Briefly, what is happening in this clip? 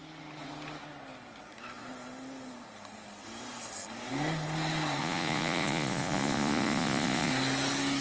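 Volkswagen Fun Cup race car's engine revving hard through a cone slalom, held at high revs in three long loud stretches with the revs dipping and rising again between them as the driver lifts and blips the throttle, with tyre squeal.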